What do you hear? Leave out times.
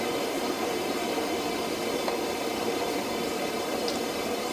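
Gas burner running under a carbon steel wok, a steady even rushing hiss.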